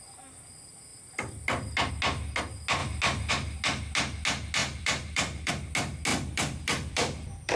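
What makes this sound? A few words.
hammer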